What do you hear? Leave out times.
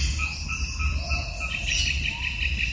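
Wild birds singing in the forest canopy.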